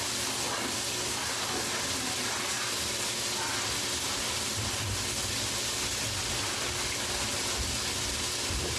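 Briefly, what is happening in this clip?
Bacon sizzling steadily in a large frying pan, with a few faint knocks.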